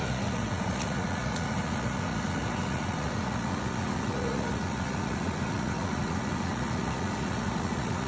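Honda portable inverter generator running steadily on natural gas piped from the house line. It makes a low engine hum with a fast, even pulse.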